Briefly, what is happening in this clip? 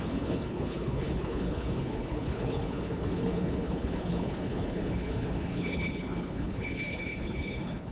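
Metro train pulling into a platform: a steady rumble of wheels and running gear.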